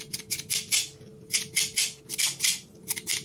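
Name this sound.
scissors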